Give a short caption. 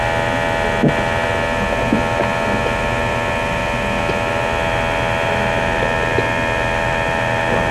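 Small electric air pump running steadily as it inflates an air mattress: a constant motor hum that holds the same pitch throughout.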